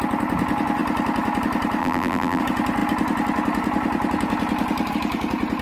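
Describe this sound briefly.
Small stationary engine driving a drum concrete mixer, running loudly at a constant speed with a rapid, even beat.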